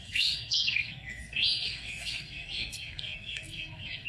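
Bird chirping: a few sharp notes that slide down in pitch, the loudest about half a second in and again about one and a half seconds in, followed by a run of quicker, softer chirps.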